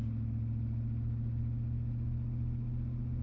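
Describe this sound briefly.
1988 Ford F-250's 7.3-litre IDI V8 diesel, warmed up, pulling through a 0-60 run, heard inside the cab. The engine note climbs, drops at each of three gear changes, and climbs again.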